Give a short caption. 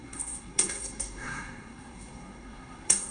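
A spoon clinking and scraping against a steel pan and the rim of a steel pressure cooker as cooked mutton curry is spooned out of one into the other: about eight sharp, short clinks at uneven intervals.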